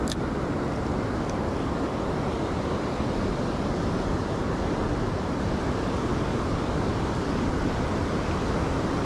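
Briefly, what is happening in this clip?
Ocean surf washing onto a sandy beach in a steady, continuous rush, with wind blowing on the microphone.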